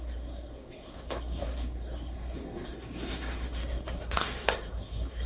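Paper pages of a large picture book being handled and turned: a few brief rustles and flaps, the loudest near the end, over a low steady hum.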